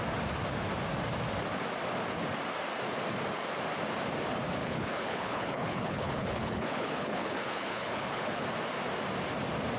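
Steady rush of river rapids, with wind buffeting the microphone in a low rumble that comes and goes.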